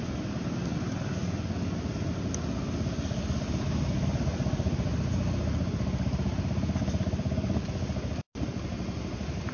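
A steady, low, engine-like drone, like a motor vehicle running nearby, with faint outdoor background noise. It cuts out for an instant about eight seconds in.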